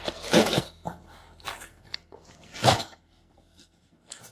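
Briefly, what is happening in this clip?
Corrugated cardboard box flaps being pulled open and folded back, rustling and crackling.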